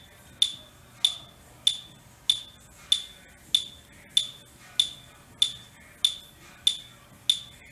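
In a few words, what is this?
metronome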